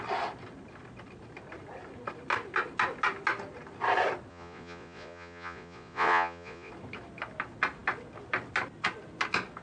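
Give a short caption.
A spoon tapping, clicking and scraping against a metal cake frame as a biscuit-crumb base is pressed flat into it: irregular sharp taps, sometimes in quick runs, with short scraping strokes between.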